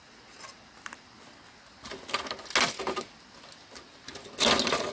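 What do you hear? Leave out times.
Irregular knocks and clattering of hard objects.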